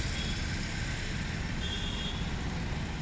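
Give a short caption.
Mixed road traffic at a busy city junction: cars and motorcycles passing close, with steady engine and tyre noise.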